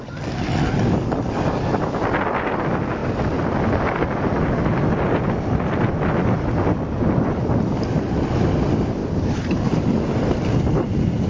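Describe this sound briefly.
Steady wind rush buffeting the microphone of a camera riding on a moving motorcycle, with the motorcycle running underneath.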